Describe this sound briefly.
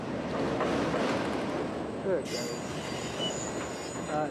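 Freight cars of a CN mixed-freight manifest train rolling past with a steady rumble of wheels on rail.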